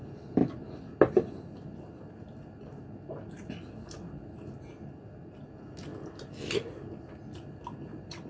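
Close-up eating sounds: chewing pork stew and rice, with a few sharp clicks and knocks from a metal spoon scooping in a wooden bowl, the loudest two about a second in.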